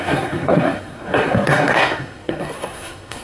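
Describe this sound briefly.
Handling noise: the electric hair clippers and their cord being moved about and set down on a cardboard-covered table.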